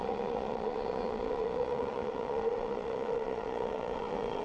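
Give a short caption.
Metro train running at speed through a tunnel, heard from inside the car: a loud, steady rumble with a whine held on two pitches that sag slightly.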